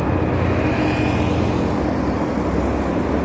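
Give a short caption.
Motorbike running at riding speed, a steady engine hum under road noise, with a few brief higher sounds from passing traffic.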